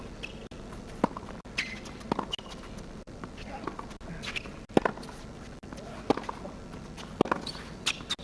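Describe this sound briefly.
Tennis ball being struck by rackets and bouncing on a hard court during a point.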